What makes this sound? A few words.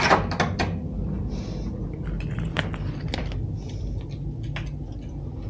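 handling noise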